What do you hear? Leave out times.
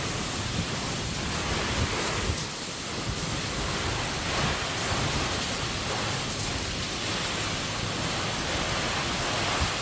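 Heavy monsoon rain pouring steadily in a storm, with wind rumbling on the microphone.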